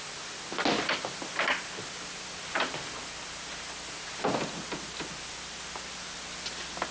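A few scattered knocks and thuds, the loudest about a second in and another about four and a half seconds in, over a faint steady hum.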